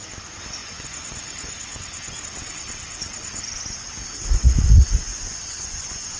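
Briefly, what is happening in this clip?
A steady, high-pitched chorus of insects in a rural field.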